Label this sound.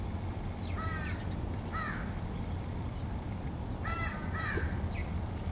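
crow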